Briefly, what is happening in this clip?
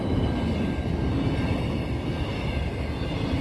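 Freight train wagons rolling steadily past at a level crossing: a continuous rumble of wheels on the rails, with faint high tones running over it.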